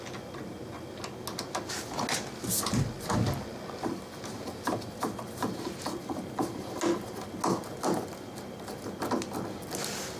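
A long wood screw being driven by hand with a Phillips screwdriver to fix a sliding-door wheel unit in the door: irregular clicks as the screwdriver turns and is reset, a few louder than the rest.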